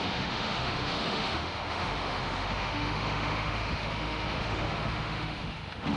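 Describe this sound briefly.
Medium-duty flatbed truck's engine running as the truck drives around and pulls away, its note climbing and dropping in steps as it goes through the gears.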